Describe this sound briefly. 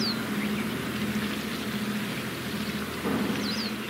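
Steady low engine drone of a vessel on the water, a pitched hum that pulses slightly.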